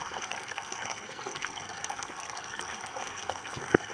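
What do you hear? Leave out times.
Shallow water running fast through a grassy channel, a steady trickling and burbling, with a few short sharp clicks scattered through it.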